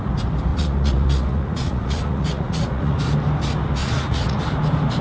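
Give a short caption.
Aerosol spray gasket sealant being sprayed in a rapid series of short hissing bursts, over a steady low hum.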